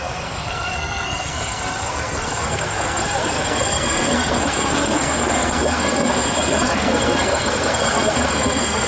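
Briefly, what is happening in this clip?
Steady rush and lapping of water from a small motorized kayak's wake, with a few faint, steady high tones above it.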